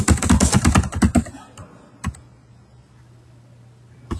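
Typing on a computer keyboard: a quick run of keystrokes for about a second and a half, one more keystroke shortly after, then a pause before a couple more near the end.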